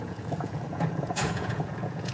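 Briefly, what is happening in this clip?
Eggs being cracked by hand over a pot of boiling soup: scattered sharp clicks and taps of eggshell, over the steady low noise of the boiling pot.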